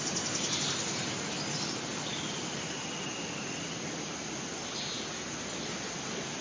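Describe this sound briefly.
Rainforest ambience: an even rush of running stream water under a steady high-pitched insect drone.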